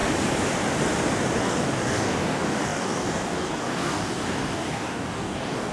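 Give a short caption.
Caribbean Sea surf breaking on shoreline rocks and a seawall.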